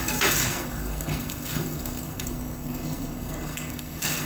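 Metal spatula and knife scraping and clanking on a steel flat-top griddle as the burrito filling is chopped and gathered, over a faint sizzle. A sharp clank comes about half a second in, and two more, the loudest, near the end.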